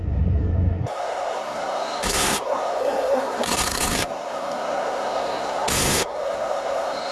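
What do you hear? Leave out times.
Welder tack-welding the steel truss pieces onto a Dana 60 axle housing.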